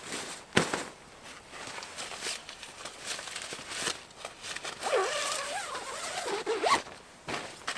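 A zipper being pulled in a series of short quick strokes, the sharpest about half a second in, with a longer, wavering pull from about four and a half to six and a half seconds in.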